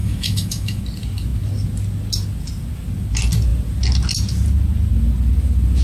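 Light clicks and taps from a Takara Tomy Tomica die-cast Mercedes-AMG GT R toy car being handled: its small doors swung open and the metal car set down on a cutting mat. A few scattered clicks, the loudest about three and a half seconds in, over a faint low hum.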